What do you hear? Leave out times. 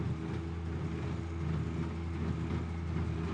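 John Deere 1025R subcompact tractor's three-cylinder diesel running steadily under load while pulling a John Deere 327 small square baler through a windrow, with knocks and clatter from the baler's working mechanism over the engine note.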